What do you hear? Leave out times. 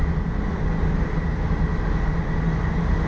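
Local train running along the line, heard from inside the car: a steady rumble of wheels on rail with a faint high whine.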